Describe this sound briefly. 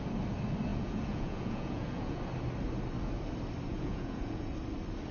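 Container freight train's wagons rolling past at steady speed, a continuous rumble of steel wheels on the rails.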